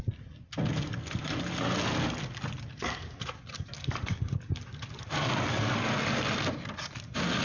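Aluminium foil crinkling and rustling as a foil-wrapped clay pot is handled and pushed into a wood stove's oven, with many small crackles. In the second half come two louder stretches of rustle: one of nearly two seconds, then a shorter one.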